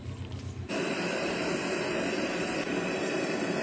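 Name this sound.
gas burner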